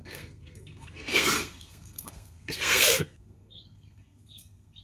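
Two breathy, sneeze-like snorts about a second and a half apart, followed by faint bird chirps.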